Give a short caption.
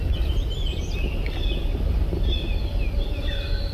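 Wild birds calling.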